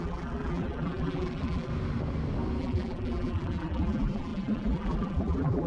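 A motor vehicle's engine running at a steady speed under loud wind rush on the microphone, as while moving.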